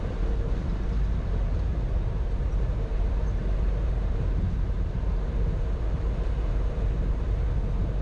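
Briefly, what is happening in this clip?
Steady low rumble of a 2018 Freightliner Cascadia semi truck cruising at highway speed, engine and tyre noise heard from inside the cab, with a faint steady hum.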